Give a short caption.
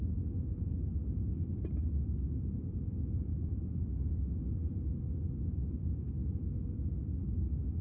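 Cabin noise of an Airbus A320-family jet airliner flying with flaps extended: a steady low rumble of the engines and airflow over the airframe.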